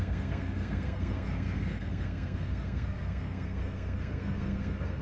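Superyacht's diesel engines running at low speed while it manoeuvres into its berth: a steady low rumble with a hum.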